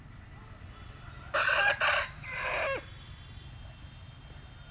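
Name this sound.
rooster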